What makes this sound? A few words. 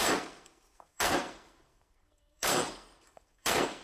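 pistol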